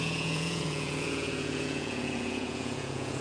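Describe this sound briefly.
Kirovets K-700-series tractor's diesel engine running hard under full load while pulling a weight-transfer sled.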